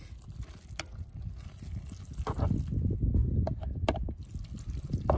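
A silicone spatula stirring shredded cheese into a thick, simmering ground-beef and corn filling in a cast-iron Dutch oven: wet, squelchy stirring that gets louder about halfway through, with a few light clicks against the pot.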